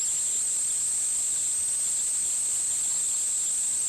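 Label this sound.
hiss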